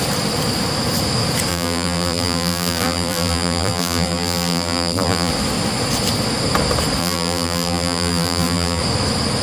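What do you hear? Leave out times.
Steady high-pitched insect chorus. Occasional soft knocks and rustles come from fruits being picked out of dry leaf litter and dropped into a woven bamboo basket.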